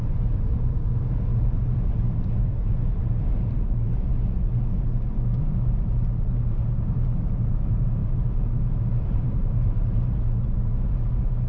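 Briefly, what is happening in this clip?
Semi truck's diesel engine and tyre noise heard from inside the cab while cruising on the highway: a steady low rumble with a faint steady whine above it.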